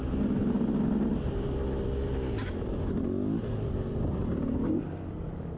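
KTM supermoto's single-cylinder engine revving under way, its pitch rising and falling several times as the throttle is worked. It drops to a quieter run about four and a half seconds in.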